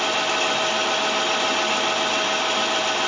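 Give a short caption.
Metal lathe running under cut, drilling out the bore of a metal pulley with a large drill in the tailstock: a steady machine hum and whine from the motor and headstock gearing.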